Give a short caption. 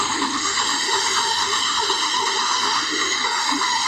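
Small rice combine harvester running steadily while it cuts through the paddy: a continuous mechanical hum and rush with several steady high tones over it.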